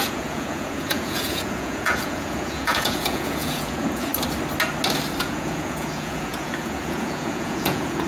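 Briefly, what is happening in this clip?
Steel ladle and spatula clinking and scraping against a large steel serving bowl and small ceramic bowls as food is dished out. Scattered single knocks.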